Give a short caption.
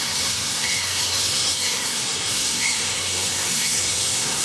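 Amtrak bi-level passenger train rolling slowly past on steel wheels, a steady low rumble throughout.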